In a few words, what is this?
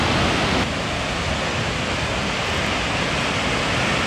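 waterfall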